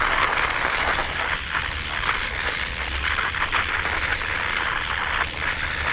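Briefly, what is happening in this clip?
Steady wind and road noise from riding a bicycle outdoors in winter.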